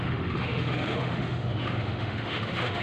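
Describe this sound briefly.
Clothes being scrubbed and squeezed by hand in a plastic basin of soapy water, with irregular sloshing, splashing and trickling.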